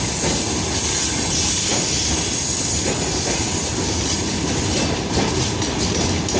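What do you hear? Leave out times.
Freight train of open gondola wagons rolling past close by: a steady rush and rattle of wheels on the rails, with a high hiss and thin high wheel squeals now and then.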